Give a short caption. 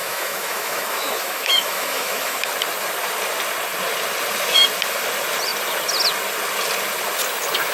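Steady bush ambience with insects buzzing, broken by a few short high bird chirps and several sharp clicks.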